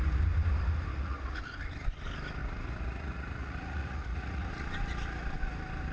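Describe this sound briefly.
Go-kart engine heard from on board, its pitch climbing as the kart accelerates out of corners and dropping as it slows into them, under a heavy low rumble.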